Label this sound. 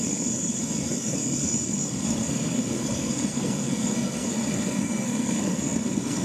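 propane forge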